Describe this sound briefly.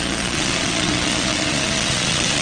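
Citroën Berlingo van's engine idling steadily.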